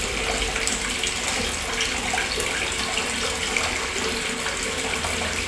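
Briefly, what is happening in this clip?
A steady hiss with a faint steady hum under it, unchanged throughout and with no distinct knocks or clicks.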